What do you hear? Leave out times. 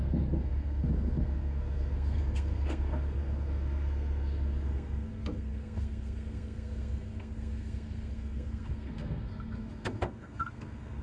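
Gooseneck trailer being hitched to a pickup: metal knocks and clanks as the coupler is cranked down onto the ball with the trailer's jack.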